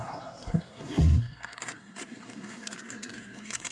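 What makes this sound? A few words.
trolling motor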